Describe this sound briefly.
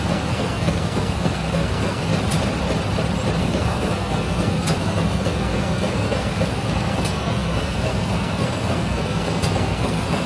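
Automatic conveyor bread-baking machine running.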